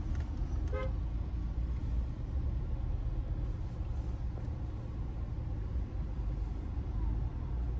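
Toyota Fortuner moving slowly at low speed, a steady low rumble of engine and road noise, with a brief horn-like toot about half a second in.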